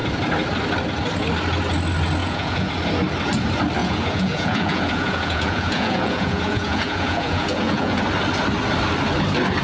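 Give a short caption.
Diesel engines of an Isuzu dump truck and a Hitachi hydraulic excavator running steadily.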